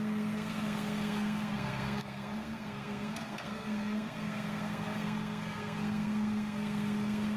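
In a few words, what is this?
forwarder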